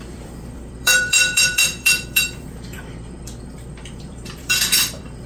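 Cutlery clinking against a ringing dish: a quick run of about six clinks about a second in, then a shorter cluster near the end.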